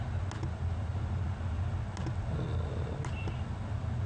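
Computer mouse button clicked three times, each a sharp click pair about a second and a half apart, over a steady low hum.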